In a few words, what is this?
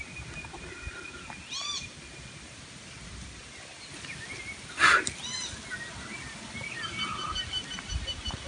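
animal call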